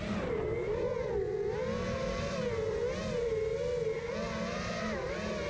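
Motors and propellers of an iFlight Nazgul Evoque 5-inch freestyle FPV quadcopter whining, heard from on board the drone. The pitch keeps rising and falling as the throttle is worked through banks and turns.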